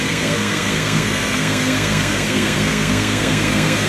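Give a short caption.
A QantasLink Dash 8-300's twin turboprop engines and propellers running steadily as the aircraft taxis, a continuous propeller drone.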